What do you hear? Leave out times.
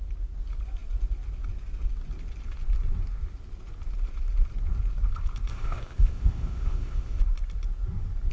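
Low rumble of wind buffeting an action-camera microphone as the player moves, with scattered runs of faint, sharp pops in quick succession.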